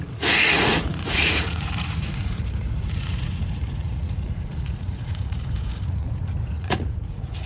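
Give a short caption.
Water spraying in short bursts over a Haworthia offset held in the hand, rinsing soil off its roots.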